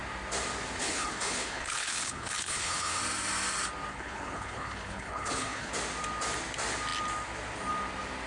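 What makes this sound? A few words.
cordless drill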